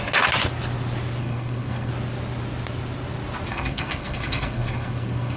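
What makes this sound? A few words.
screen protector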